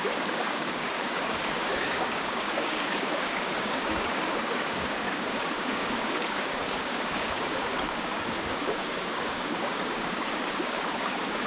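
Small creek running shallow over a rocky bed: a steady, even rush of flowing water.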